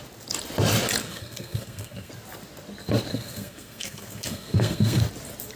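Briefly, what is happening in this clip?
A person chewing a mouthful of food, in irregular bursts of chewing sounds with a little crunch.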